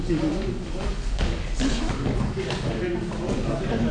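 Indistinct talking echoing in a large sports hall, with two short sharp knocks about one and a half seconds in.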